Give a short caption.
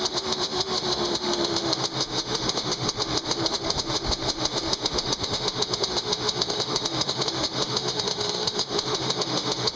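1983 Honda CR250's two-stroke single-cylinder engine running on a cold start after sitting unused for a week and a half.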